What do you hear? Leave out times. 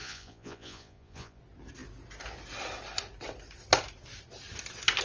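Paper rustling and crinkling in irregular spells with short quiet gaps, as a handmade junk journal's pages, folded paper pockets and tucked-in cards are handled and turned.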